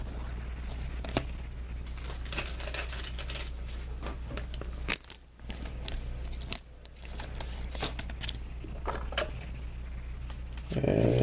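Trading cards being handled by hand: a dry rustle with many scattered light clicks and taps.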